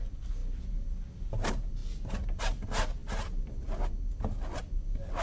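A paintbrush's bristles scrubbing across a canvas in a run of about ten quick, scratchy strokes, working oil paint on.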